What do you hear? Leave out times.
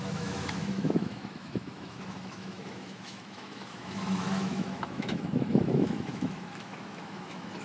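Tractor mowing tall grass, its engine a steady drone throughout.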